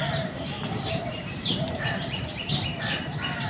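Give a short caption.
A busy chorus of house crows and smaller birds calling over one another while they feed, with a steady stream of short, high chirps over repeated lower calls and some wing flaps.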